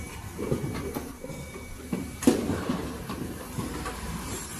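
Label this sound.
mask machine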